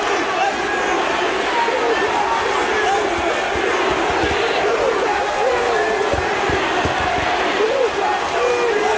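Large arena crowd cheering and shouting steadily, many voices yelling over one another in a continuous din.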